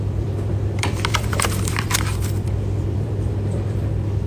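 A quick run of light clicks and taps from hands setting sliced strawberries onto a custard tart on a marble board, starting about a second in and lasting about a second and a half, over a steady low hum.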